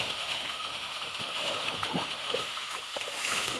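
Dense, continuous splashing and spattering of many fish thrashing in shallow water crowded inside a seine net, with hands moving through the water among them.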